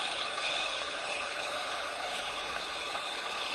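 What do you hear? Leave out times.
Onboard sound of a racing go-kart lapping an indoor track: a steady mechanical whine made of several pitches that waver up and down through the corners.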